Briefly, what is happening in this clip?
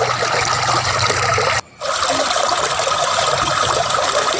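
Shallow stream running over rocks: a steady rushing and babbling of water.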